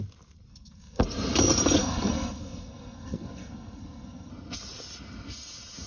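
A spark lighter clicks about a second in, and a brazing torch lights and burns with a steady hiss that grows louder near the end, heating a copper refrigerant line joint.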